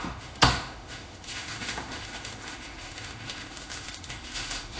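Raw lamb backstrap dumped from its packaging onto a plate, landing with two thuds about half a second in, the second the heavier; then the plastic wrapping crinkles faintly as it is peeled off the meat.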